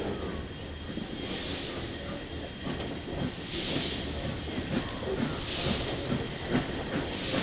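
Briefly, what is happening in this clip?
W class 4-8-2 steam locomotive moving slowly, its exhaust giving slow, evenly spaced chuffs.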